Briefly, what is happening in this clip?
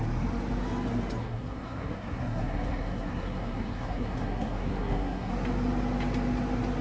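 JCB 4CX backhoe loader's diesel engine running under load, its revs swelling and easing as the loader works, with a few sharp knocks.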